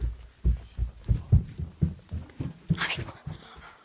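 Rapid, irregular low thumps, several a second, from a handheld phone being jostled and bumped as it is carried along, with a brief rustle about three seconds in.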